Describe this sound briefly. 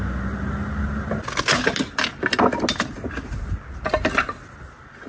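Sharp knocks of a knife being driven with a stone into dry, brittle scrap wooden boards to split them into kindling.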